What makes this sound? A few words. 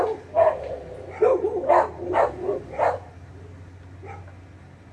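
dog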